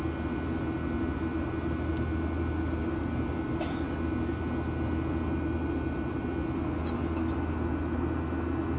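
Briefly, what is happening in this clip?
Boeing 737-800's CFM56-7B jet engines and airflow heard inside the passenger cabin: a loud, steady low drone with a faint steady whine over it.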